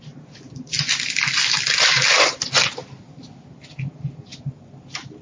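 A hockey card pack's wrapper being torn open and crinkled for about two seconds, starting about half a second in, followed by a few faint ticks as the cards are handled.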